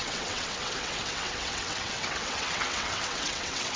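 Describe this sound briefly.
Heavy rain falling steadily on a flooded street, concrete walkway and brick paving: a dense, even hiss of drops flecked with fine patters.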